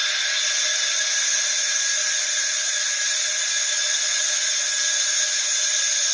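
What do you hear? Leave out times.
Steady, loud hiss of compressed air exhausting from a locomotive's 6BL automatic brake valve as a brake application is made.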